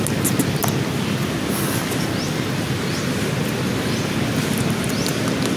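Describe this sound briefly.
Outdoor ambience.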